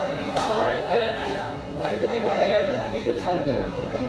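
Several people talking at once: loose, overlapping chatter of voices.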